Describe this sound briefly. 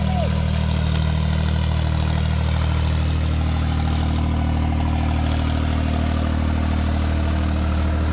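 New Holland 3600 tractor's three-cylinder diesel engine running steadily at low revs.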